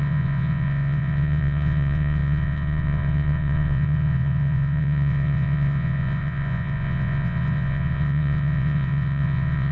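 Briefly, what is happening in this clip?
Motorcycle engine running steadily at cruising speed, heard on board the bike as a loud, even low drone.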